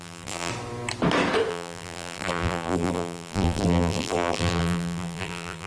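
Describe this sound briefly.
A run of separate clicks, knocks and clunks as a stud welder gun and a stud lever are worked on the steel roof of a 1966 Mustang.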